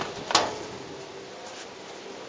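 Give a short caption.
A foil-faced panel being handled and screwed to a wooden frame: scattered clicks and knocks.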